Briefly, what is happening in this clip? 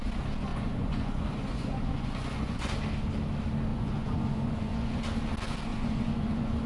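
City bus engine and drivetrain running steadily, heard from inside the passenger cabin.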